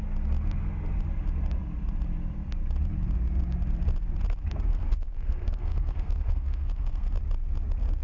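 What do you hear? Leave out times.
A car being driven, heard from inside its cabin: a steady, loud low rumble of engine and road noise.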